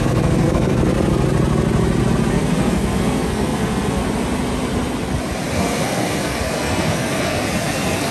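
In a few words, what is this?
ocean waves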